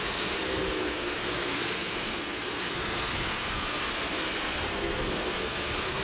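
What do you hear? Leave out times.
Engines of cars and motorcycles circling the wall of a well-of-death drum: a loud, continuous, distorted wash of engine noise, with engine pitch rising and falling over and over as the vehicles sweep past.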